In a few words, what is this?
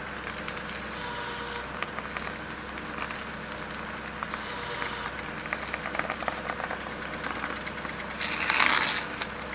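forestry machine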